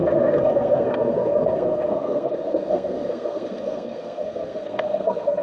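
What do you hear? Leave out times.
Underwater ambience.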